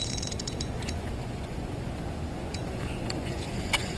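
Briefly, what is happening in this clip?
Spinning reel on a rod bent into a hooked grass carp.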